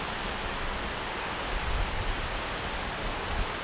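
Outdoor garden ambience: a steady hiss with faint, short high chirps repeating irregularly, and a few soft low bumps around the middle.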